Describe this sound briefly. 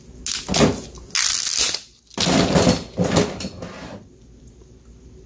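Pliers working a short length of insulated copper wire, pulling at the plastic insulation.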